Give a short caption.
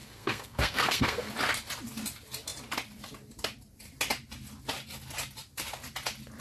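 Rustling of a nylon winter jacket with scattered taps and knocks as a small cutthroat trout is handled on the ice and picked up with a fish gripper.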